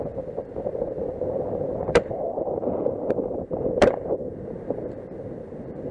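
Two shotgun shots about two seconds apart, a right and left at two passing ducks, over steady wind buffeting the microphone.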